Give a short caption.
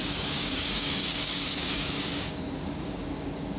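DeVilbiss DV1 spray gun hissing as compressed air atomises paint, over the steady hum of the spray booth's ventilation.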